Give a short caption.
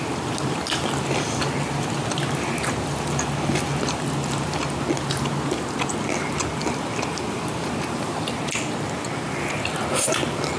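Close-up chewing and biting of crispy deep-fried pork knuckle, with scattered sharp crunches of the fried skin and wet mouth sounds.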